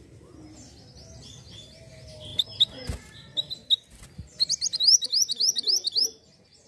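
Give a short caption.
Minivet (mantenan) singing.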